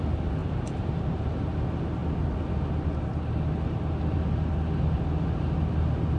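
Steady low rumble of engine and tyre noise heard from inside a vehicle's cabin while driving at highway speed on a slushy, snow-covered road.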